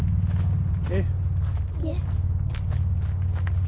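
Footsteps crunching on a gravel track strewn with leaf litter, under a steady low rumble on the microphone, with a couple of short spoken words.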